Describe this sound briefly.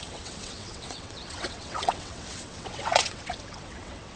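Water splashing and trickling in a handful of short bursts.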